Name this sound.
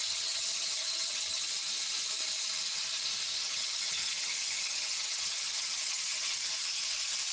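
toy motor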